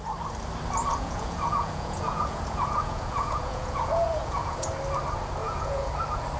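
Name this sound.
bird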